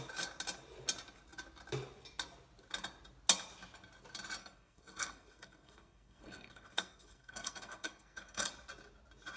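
Irregular metallic clicks and clinks of steel bolts against a perforated stainless-steel cutlery holder as bolts are pushed through its holes and screwed in, the loudest about three seconds in.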